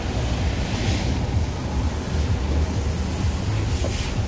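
Hyundai engine idling steadily on propane fed straight from a tank into the intake, because its in-tank fuel pump has failed; a low, even rumble.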